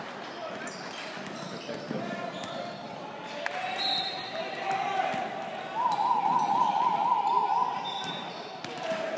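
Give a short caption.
A basketball game on a hardwood court in a large, echoing hall: the ball bouncing, sneakers squeaking and players calling out.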